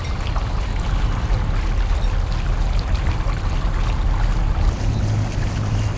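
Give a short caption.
A boat motoring slowly, with a steady low engine drone under a wash of water and wind noise.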